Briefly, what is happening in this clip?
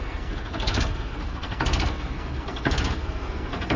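Ford 3600 tractor's three-cylinder engine running at low speed with a steady rumble.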